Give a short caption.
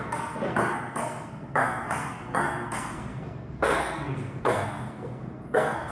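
Table tennis rally.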